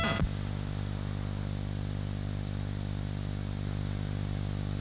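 Steady hiss and electrical hum on the launch commentary's audio line between transmissions. A couple of sharp clicks sound right at the start as the previous call cuts off.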